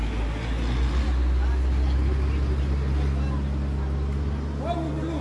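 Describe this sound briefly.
Street traffic: motor vehicle engines running with a steady low rumble, and voices in the background.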